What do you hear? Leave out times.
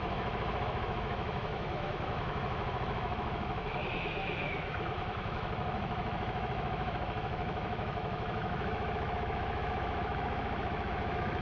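Diesel engine of a JCB backhoe loader running steadily at idle, over a constant rushing noise.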